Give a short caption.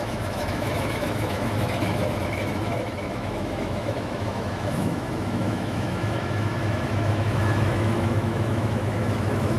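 Engines of classic American muscle cars and hot rods running at low speed as they drive past one after another, a steady unbroken engine sound.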